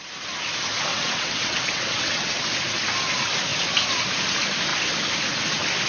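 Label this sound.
water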